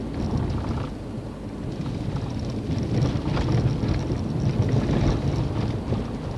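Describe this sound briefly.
Car running slowly, with steady low engine and road rumble and small rattles.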